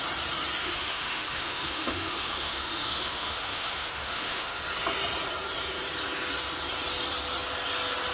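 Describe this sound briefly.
Filter Queen Majestic vacuum running steadily, a rush of air with a constant whine, sucking through a round horsehair dusting brush.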